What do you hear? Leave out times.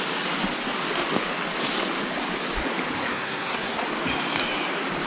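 Steady rushing of a muddy creek flowing close by.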